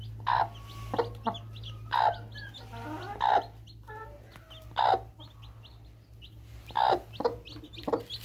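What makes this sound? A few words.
hen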